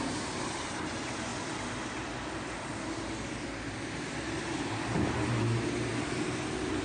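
Street traffic on a wet road: a steady hiss of tyres and engines, with a car passing close and louder from about five seconds in.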